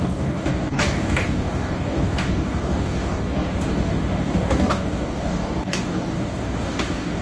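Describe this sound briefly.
Kitchen clatter of dishes and plastic containers being handled, with a few sharp clicks.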